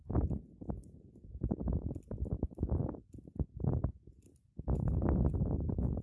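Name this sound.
wind noise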